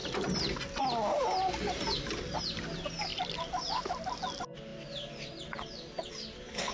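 Chickens clucking, with a steady run of high, falling peeps; the loudest clucking comes about half a second in.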